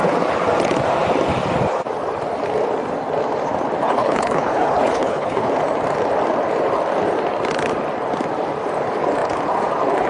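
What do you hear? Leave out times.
Miniature railway train rolling along its track: a steady rumbling rattle with irregular clicks from the wheels and rails.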